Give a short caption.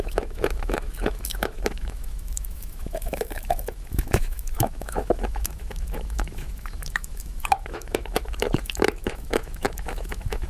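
Close-miked biting and chewing of wet chalk coated in creamy paste: a dense, uneven run of crunches and soft wet squishes.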